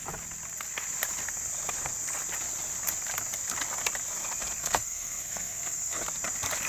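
Forest insects keep up a steady, high-pitched drone, with scattered irregular clicks and snaps over it.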